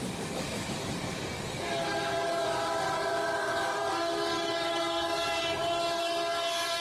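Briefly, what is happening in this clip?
Freight train cars rolling past with rumbling and clickety-clack of wheels on rail joints.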